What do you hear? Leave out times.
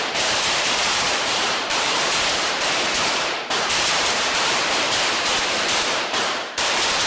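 9mm pistol gunfire on a covered firing range.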